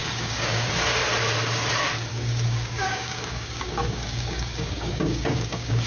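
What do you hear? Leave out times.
Spiced raw egg sizzling in hot oil as it is spooned into potato rings in a frying pan.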